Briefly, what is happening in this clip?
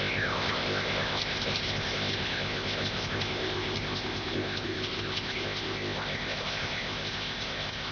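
Steady rushing noise on the flight deck of a Boeing 747-8, from airflow and the aircraft's running systems.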